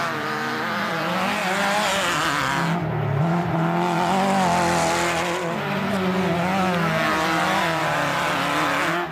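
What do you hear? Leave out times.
Off-road race buggies' engines revving up and down as they pass one after another on a dirt course. The sound breaks off abruptly a few times and picks up again.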